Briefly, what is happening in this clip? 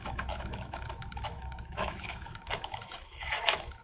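Irregular light clicks, taps and rustling from hands handling a small scale model biplane while threading its rigging.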